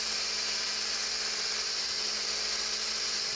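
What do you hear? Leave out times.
Hand immersion blender with a whisk attachment running steadily at constant speed, whisking a thin oil-and-water lotion mixture in a stainless steel bowl to emulsify it. The motor gives an even electric whine.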